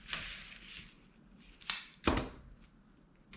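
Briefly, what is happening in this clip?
Hand work on balloon and craft materials.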